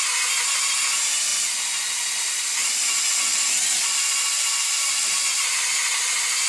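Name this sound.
drill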